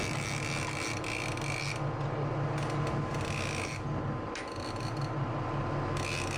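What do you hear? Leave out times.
Fishing reel whirring in four bursts.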